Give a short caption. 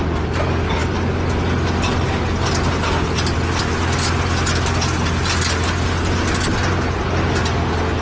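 Nissan Patrol 4x4's engine running steadily under load as the vehicle works up a steep, rough track.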